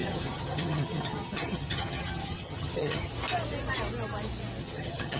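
Shredded potato hash browns sizzling on a hot flat-top griddle. Metal spatulas click and scrape against the griddle plate several times, loudest about three and a half seconds in.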